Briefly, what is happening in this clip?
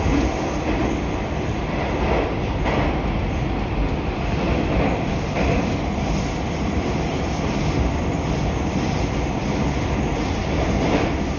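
Metro train of the 81-725.1 "Baltiets" type running at speed through a tunnel, heard inside the car: a steady, loud running noise from the wheels and running gear, with scattered clacks from rail joints.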